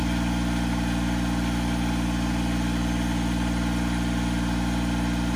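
Engine of an Altec AT37 tracked backyard aerial lift running steadily at idle.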